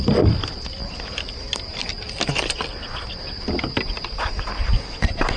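A steady high-pitched insect drone throughout, with scattered knocks and clatter of fishing gear being unloaded and handled. The loudest knocks come right at the start and again about five seconds in.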